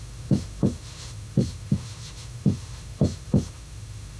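Dry-erase marker writing on a whiteboard: about eight short, sharp strokes of the tip against the board, irregularly spaced, stopping about three and a half seconds in.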